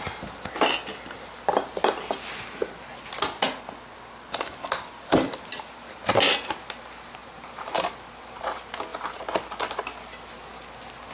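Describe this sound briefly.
A hand knife cutting along marked lines on a wooden tenon.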